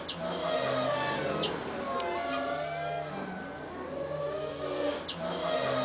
Sandtorhafen/Traditionsschiffhafen Am Sandtorkai, Hamburg, Deutschland - Schwimmstege in Wind und Welle
March 2012